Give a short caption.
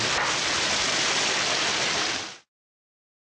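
Loud, steady rushing noise from an old film soundtrack.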